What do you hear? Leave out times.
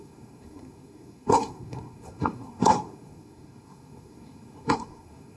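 Tennis ball struck by racket strings and bouncing on a hard court.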